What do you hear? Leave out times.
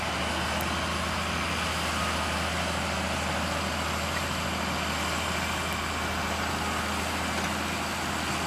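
John Deere 7830 tractor's six-cylinder diesel engine running steadily under load while pulling a reversible plough through the soil.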